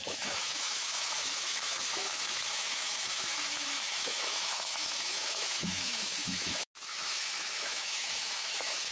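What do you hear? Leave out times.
Chicken pieces and masala sizzling in hot oil in a blackened iron kadai, with a spatula stirring and scraping them around the pan. The sizzle breaks off for an instant a few times.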